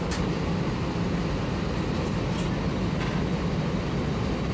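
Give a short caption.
Steady low hum of an Airbus A321 airliner cabin, with scattered small sharp clicks over it.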